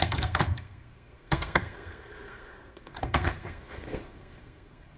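Computer keyboard typing in three short bursts of keystrokes, about a second and a half apart.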